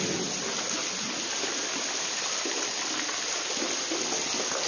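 Flowing water in a stream running steadily, an even rushing noise with no breaks.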